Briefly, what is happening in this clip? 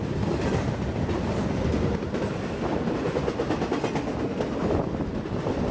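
Intermodal freight train of truck trailers on flatcars rolling past close by, its wheels clattering steadily over the rails with a loud, continuous rumble.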